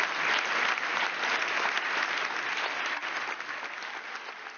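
Large audience applauding, dense clapping that gradually dies down.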